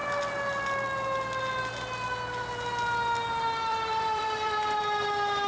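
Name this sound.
siren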